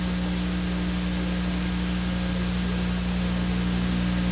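Steady electrical hum with a few low tones, under an even hiss: an audio dropout in an old videotape transfer, with the broadcast sound gone and only line noise left.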